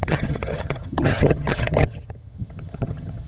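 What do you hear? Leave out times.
Muffled underwater sound picked up by a camera in a waterproof housing: a low rumble of moving water with gurgling bubbles and many short clicks and knocks.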